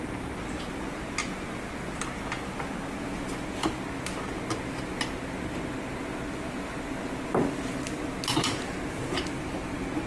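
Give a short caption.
Scattered light clicks and knocks of hands handling the wiring harness and plastic parts around a scooter engine.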